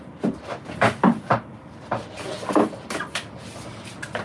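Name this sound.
handling noise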